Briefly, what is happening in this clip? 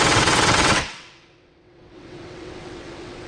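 Pneumatic impact wrench hammering on the stuck cap of a CNG high-pressure gas filter housing clamped in a vise. It starts with a few short trigger blips.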